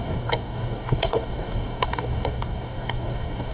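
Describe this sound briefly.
About ten sharp clicks, spaced irregularly, like taps on computer keys or buttons.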